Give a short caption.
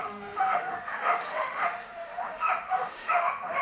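Black-and-tan dog whining in two long drawn-out whines that step down in pitch, over quick rhythmic panting.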